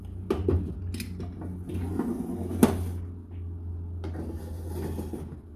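A glass pot lid being handled and set down on a metal skillet, with a sharp clink about two and a half seconds in and lighter knocks of cookware before it, over a steady low hum.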